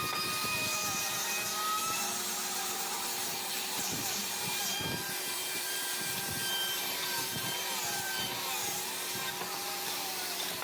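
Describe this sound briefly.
Angle grinder with a sanding disc running against pine boards, a steady motor whine whose pitch wavers as the disc is pressed and moved along the wood.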